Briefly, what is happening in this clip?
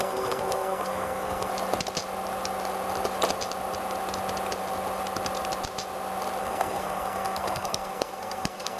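Typing on a computer keyboard: a run of quick key clicks over a steady electrical hum.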